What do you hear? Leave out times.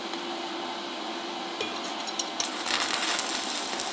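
Stick (arc) welder striking an arc on steel plate.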